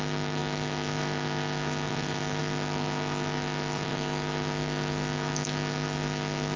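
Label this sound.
electrical hum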